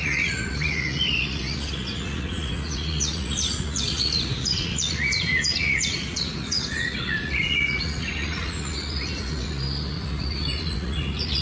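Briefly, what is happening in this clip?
Small birds chirping and twittering, many short calls overlapping, over a low steady hum.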